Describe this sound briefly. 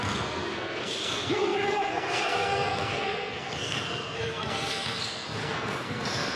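Live sound of a basketball pickup game on a hardwood court: a ball bouncing, short high-pitched sneaker squeaks, and players' voices calling out, all echoing in a large gym.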